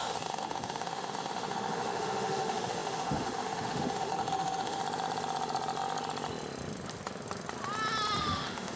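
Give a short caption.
Small two-stroke 50 cc Puch engines, on a Puch Maxi moped and on a mini quad, revving up and down as they ride in mud.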